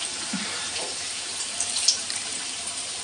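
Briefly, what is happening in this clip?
Vegetable Manchurian balls deep-frying in hot oil in an aluminium kadhai: a steady sizzle with scattered crackles and a few louder pops.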